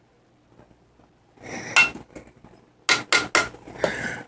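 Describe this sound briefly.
Makeup brush and highlighter compact being handled: one sharp click.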